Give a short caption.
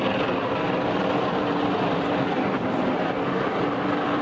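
NASCAR Sprint Cup stock car's V8 engine held at steady high revs during a burnout, with the rear tyres spinning against the pavement.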